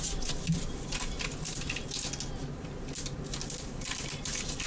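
Gloved hands sleeving a trading card in clear plastic: a run of light, irregular clicks and crinkles from the sleeve and toploader, with one soft thump a little under a second in.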